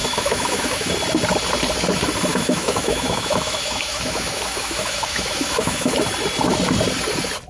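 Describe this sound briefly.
Power-driven paddle mixer churning Portland cement and water slurry in a galvanized metal can, a motor whine under sloshing and scraping.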